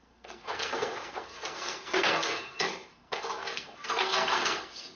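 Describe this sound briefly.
Someone rummaging through a kitchen utensil drawer.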